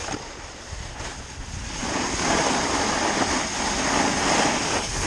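A snowboard sliding and scraping down a firm, thinly covered slope, with wind rushing over the microphone. It grows louder about two seconds in as the board picks up speed.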